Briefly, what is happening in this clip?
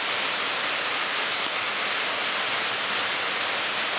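Rushing water: a river pouring over a low dam and rocky riffles.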